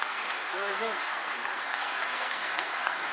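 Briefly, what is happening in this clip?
Audience applauding a speaker being welcomed on stage.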